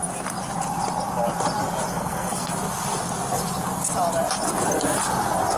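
Steady low hum of a patrol car, with scattered light clicks and rustles of handling and faint voices in the background.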